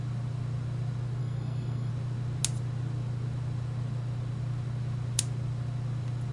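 Steady low buzz from an electric fly swatter's high-voltage supply charging a 100 pF capacitor to 2.7 kV, stopping shortly before the end. Two sharp spark snaps, about two and a half and five seconds in, as the charge discharges into the UNI-T UT90A multimeter, which the discharge damages.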